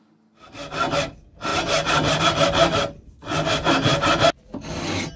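Handsaw cutting through a turned ash handle blank in four runs of quick back-and-forth strokes, starting about half a second in.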